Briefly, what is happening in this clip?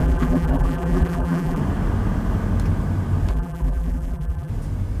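Car cabin noise while driving.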